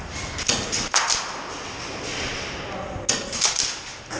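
Airsoft guns firing single shots, heard as sharp cracks: three close together about a second in, and three more a little past three seconds in.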